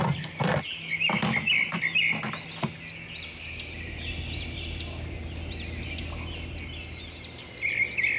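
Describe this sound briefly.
Household items being handled and set down in a kitchen cabinet.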